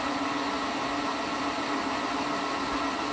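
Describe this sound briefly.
Rear hub motor of an EKX X20 electric bike spinning the raised rear wheel with no load at top speed level.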